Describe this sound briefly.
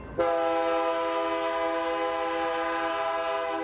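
BNSF diesel freight locomotive approaching with a low rumble.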